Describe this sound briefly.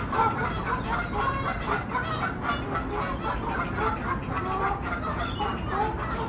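Many waterfowl calling at once in a dense, unbroken stream of short overlapping calls, with small birds chirping higher above them.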